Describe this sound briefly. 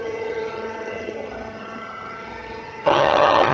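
Steady machinery hum.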